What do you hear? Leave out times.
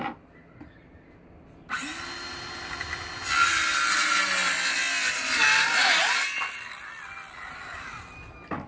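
A few short knocks.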